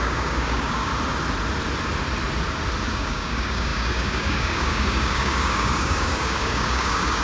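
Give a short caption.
Steady road traffic noise from a busy multi-lane road: tyres hissing on wet pavement over a low rumble.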